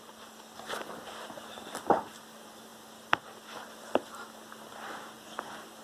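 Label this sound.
cat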